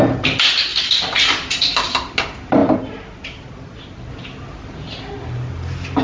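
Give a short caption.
Clinks and knocks of a stainless steel mesh sieve and a wooden mortar being handled while straining beetroot juice into a glass bowl, in two bursts.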